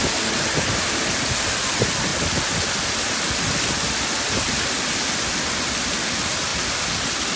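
Water jets of a deck dancing fountain spraying up and splashing back down onto the deck, a steady even hiss of falling water.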